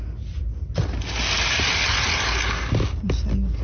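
Plastic air-pillow packing wrap rustling and crinkling as it is handled, starting about a second in and lasting about two seconds, with a knock at its start and another as it ends.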